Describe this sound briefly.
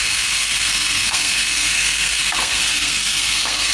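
Vibratory bowl feeder running: a steady high rattling hiss of small metal parts vibrating along its spiral track and curved outlet track.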